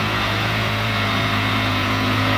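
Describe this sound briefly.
Cordless power cutting tool running continuously as it cuts a line through a plasterboard radiant ceiling panel: a steady motor whine mixed with rough cutting noise, its pitch shifting as it takes load.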